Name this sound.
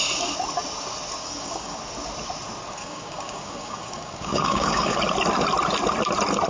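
scuba regulator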